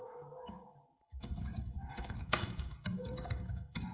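Typing on a computer keyboard: after about a second of near quiet, a quick run of key clicks, a few of them struck harder than the rest.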